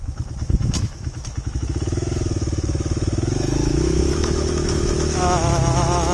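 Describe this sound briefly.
Honda CRF100F dirt bike's small single-cylinder four-stroke engine running as it rides along a railroad track.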